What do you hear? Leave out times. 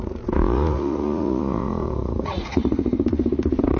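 KTM Duke 200's single-cylinder engine running through a loud aftermarket full-system exhaust. It is revved up and down.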